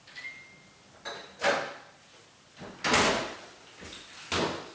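Three clunks and knocks of kitchen storage being opened and shut, the loudest and longest about three seconds in.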